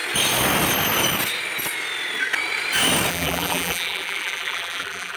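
An electric miter saw cutting aluminium profile. The motor whines high throughout, and there are two harsh screeching cuts through the metal, about half a second in and again around three seconds in. The sound eases off after the second cut.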